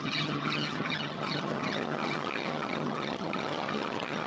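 Choppy sea water splashing and lapping against a kayak hull, with wind buffeting the microphone.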